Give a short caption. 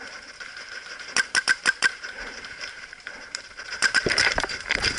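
Paintball markers firing in rapid strings of shots, several bursts of quick cracks coming and going, with shouts heard in between.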